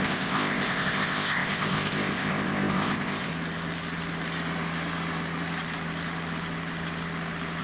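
Tractor diesel engine and PTO-driven hydraulic power pack running steadily under load, powering a Hardee Brush Tiger hydraulic rotary cutter. The cutter chops through brush and limbs with a continuous crackle and splintering of wood over the steady hum.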